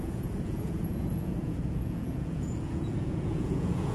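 Steady street traffic noise, with motorcycle engines running close by.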